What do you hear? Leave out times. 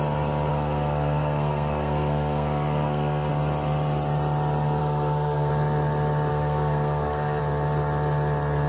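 Hangkai 3.6 hp single-cylinder two-stroke outboard motor running steadily, its pitch wavering only slightly as the boat moves along.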